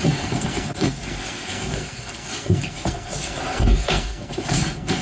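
Scattered knocks and clunks of flat-pack furniture parts being handled, about half a dozen, the loudest a dull thump about four seconds in.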